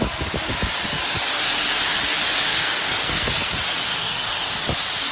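Car tyres hissing on a rain-wet road while driving, the hiss swelling in the middle as another car passes close alongside, with scattered low thumps.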